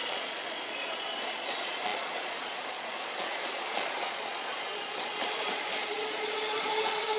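EMU electric suburban train rolling into the station, its wheels running on the rails with a few clicks over the joints. A steady whine comes in near the end.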